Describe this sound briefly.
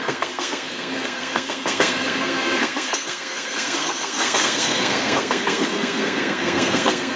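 Freight train of steel coal hopper cars rolling past: a steady rumble of wheels on rail with rapid clicking over the joints, and thin high wheel squeals that come and go.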